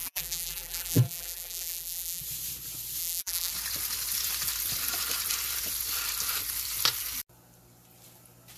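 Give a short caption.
Water pouring and splashing into a stainless steel mesh strainer in a sink as boiled somyeon noodles are drained and rinsed, a steady hiss.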